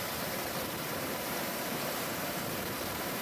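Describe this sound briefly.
AH-64D Apache helicopters' turboshaft engines running, a steady whine of several high tones over a constant rushing noise.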